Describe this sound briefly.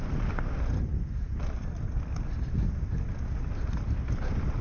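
Wind buffeting the microphone of a mountain bike's on-board camera during a fast downhill run, with the tyres rolling and crunching over gravel and dirt.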